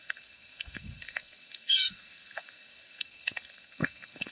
Pakalniai, Lithuania, swamp underwater
hydrophone recording in the swamp. some creature's voice...
Utenos apskritis, Lietuva, 9 May 2020